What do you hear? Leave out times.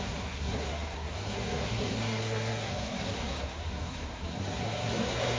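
A motor running with a steady pitched hum.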